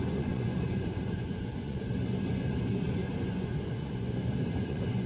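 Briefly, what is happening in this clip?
Electric train passing through a station.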